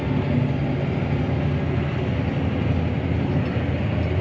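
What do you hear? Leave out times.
Claas Arion 650 tractor's six-cylinder diesel engine running steadily, heard from inside the cab, with a few sharp clicks.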